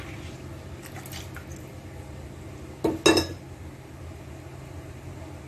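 Spoon stirring a milk, cream and cornflour mixture in a pot to work out lumps, with faint scraping and clinks and one louder clank of the spoon against the pot about three seconds in. A steady low hum runs underneath.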